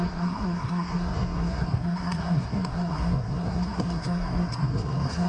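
Airliner cabin noise while taxiing: the jet engines run with a steady whine, over a low drone that pulses about four times a second, with a few light rattles in the second half.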